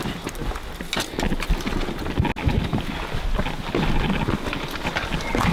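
Footsteps, scuffs and scraping on bare rock as a shot deer is hauled down a rocky slope, with wind rumbling on the microphone.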